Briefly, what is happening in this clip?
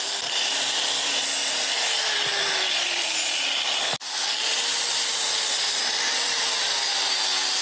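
Electric angle grinder running with its disc pressed into a small piece of metal, cutting it; the motor's pitch sags again and again under the load and picks up as the pressure eases.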